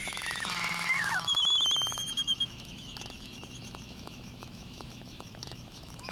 Laysan albatross dancing ... Sand Island ... Midway Atoll ... sky moos ... whinnies ... yaps ... whistles ... whinnies ... the full sounds of associated display ... lavalier mics either side of a furry table tennis bat used as a baffle ... calls from bonin petrels ... warm with a slight breeze ...
United States, 14 March